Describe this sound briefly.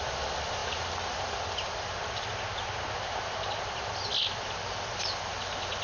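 Steady outdoor background hiss with a few short, high bird chirps.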